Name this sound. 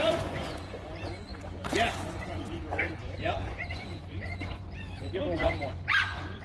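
dog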